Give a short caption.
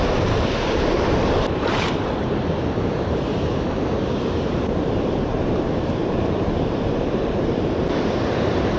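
Ocean surf washing around the wader, with wind buffeting the microphone: a steady, loud rush.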